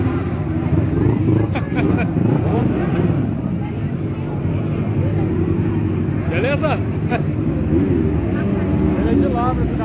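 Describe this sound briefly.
Several motorcycle engines running as a line of bikes rides slowly past, with throttles revved now and then; crowd voices mixed in.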